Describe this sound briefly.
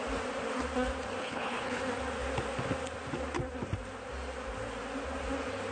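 Honeybees buzzing in a steady hum over an open hive, with a low rumble underneath and a few light knocks.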